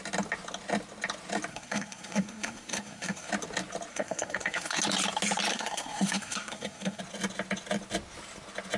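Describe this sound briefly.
Hand work on oak lamp legs: a series of knocks, taps and clicks with scraping, including a chisel paring dried glue from an oak joint.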